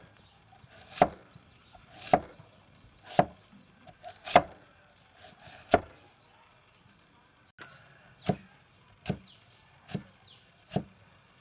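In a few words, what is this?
knife chopping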